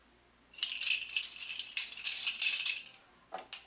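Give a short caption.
Measuring spoon scooping dry yeast granules out of a glass jar.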